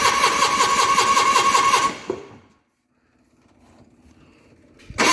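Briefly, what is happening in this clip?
1989 John Deere 420 garden tractor engine cranked by its electric starter after the fuel was primed.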